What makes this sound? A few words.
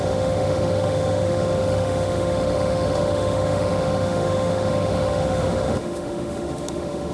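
engine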